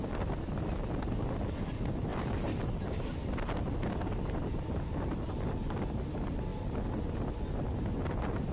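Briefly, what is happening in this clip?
Wind buffeting the microphone held out of a moving electric local train, over the steady running noise of the train on the track.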